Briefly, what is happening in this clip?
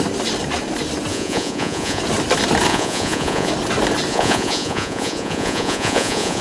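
Cabin noise of a Toyota Land Cruiser 120 driving on a rough track: a steady road noise with irregular knocks and rattles.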